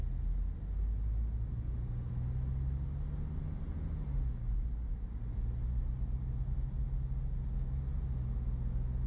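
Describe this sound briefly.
Car engine and road noise heard from inside the cabin: a steady low rumble.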